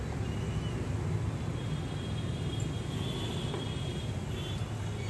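Steady low background rumble, like street traffic, with faint thin high tones coming and going.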